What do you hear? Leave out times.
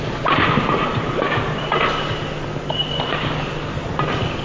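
Badminton rally.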